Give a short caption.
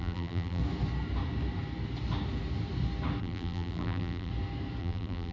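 Long Island Rail Road commuter train rolling along the tracks, heard from inside the passenger car: a steady low rumble.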